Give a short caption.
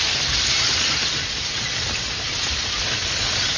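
River ice breaking up in spring meltwater.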